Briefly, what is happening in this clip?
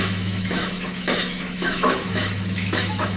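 A metal spoon or spatula clinking and scraping against a metal kadhai as food is stirred while it fries, in a run of irregular clinks.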